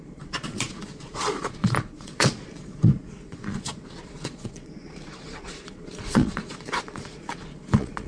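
Tarot cards handled and set down on a table: a scattering of light taps and clicks of card on card and card on tabletop, the sharpest about two and a half seconds in.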